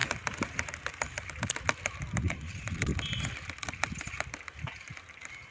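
Riding a bicycle along a paved path: a run of sharp clicks and rattles from the moving bike, over low rumbling gusts of wind on the microphone that are strongest about halfway through.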